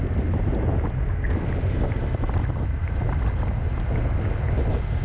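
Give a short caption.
Steady wind rumble buffeting the microphone of a camera mounted on a moving motorcycle, with the rush of riding along a wet road.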